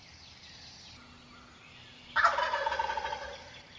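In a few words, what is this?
wild turkey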